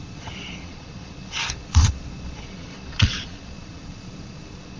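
Computer keyboard keys pressed: a soft tap or two, then two sharp key clicks about a second apart, answering the install prompt with 'y' and Enter.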